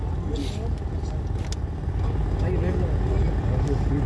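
Low background chatter of a gathered crowd over a steady low rumble, with a couple of faint clicks.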